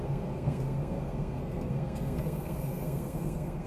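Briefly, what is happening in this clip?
Cabin noise inside a DR2800 diesel multiple unit: a steady low diesel engine hum with running noise from the train.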